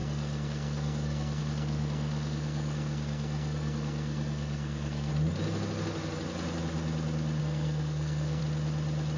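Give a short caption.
Ford fuel-injected engine idling steadily, seen at its throttle body and aftermarket intake tube.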